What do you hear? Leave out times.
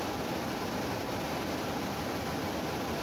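Small waterfall pouring over rocks into a pool: a steady, unbroken rush of falling water.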